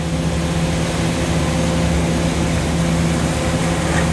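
Foundry sand mixer running: its electric motor and screw conveyor make a steady hum over a hiss of noise while it feeds moulding sand.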